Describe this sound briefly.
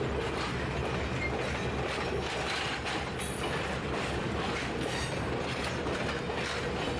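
Passenger train cars rolling past at close range: a steady, dense clicking and knocking of steel wheels over the rail joints.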